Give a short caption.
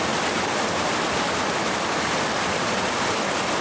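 Mountain stream rushing over boulders in small cascades: a steady, unbroken rush of splashing water.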